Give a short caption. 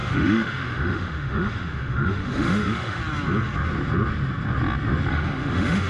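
Several motocross dirt bike engines idling and revving together, their pitches rising and falling over one another.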